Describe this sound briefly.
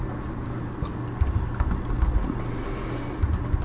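Typing on a computer keyboard: a run of irregular key clicks with short pauses between them.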